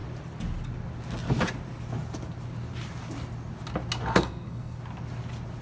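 Tools being picked up from a wooden shelf, with a handful of clunks and knocks as hard tools and a reciprocating saw are lifted and set against the wood. A faint steady low hum runs underneath.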